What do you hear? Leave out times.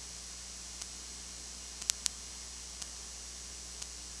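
Low electrical hum and faint hiss with no game sound, broken by sharp clicks.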